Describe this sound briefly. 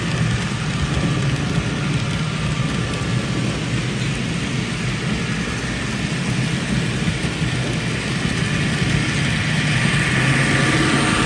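Mehano N scale electric model trains running around their track loops: a steady whir of small motors and wheels on rail.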